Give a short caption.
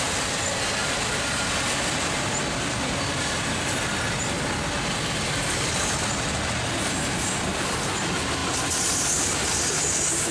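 BNSF freight train of autorack cars rolling past close by: a steady, loud rumble and rattle of wheels on rail, with a few brief, faint, high wheel squeals.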